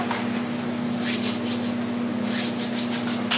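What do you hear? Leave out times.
Soft, scattered taps and rustles of hands handling flour and balls of dough on a granite countertop.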